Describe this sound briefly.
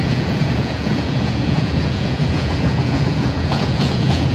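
A freight train of empty flatcars rolling past: a steady rumble of steel wheels on the rails.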